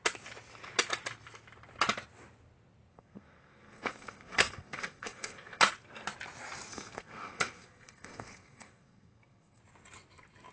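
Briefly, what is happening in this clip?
Plastic toy pieces, LEGO bricks and a clear plastic box, being handled and moved about: bursts of clicks, taps and light rattles, with two quiet pauses along the way.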